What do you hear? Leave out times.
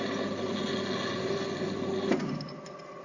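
Thread-rolling machine running as its two grooved cylindrical dies roll a thread onto a steel rod: a steady mechanical drone with a hum.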